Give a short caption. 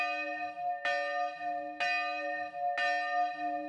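A single bronze church bell, one of the smaller bells of a three-bell De Poli ring cast in 2012, swinging electrically in the Friulian 'slancio' style.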